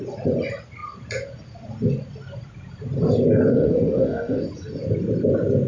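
Low, muffled voice-like murmuring with a few soft clicks in a small room. The murmur is strongest in the second half.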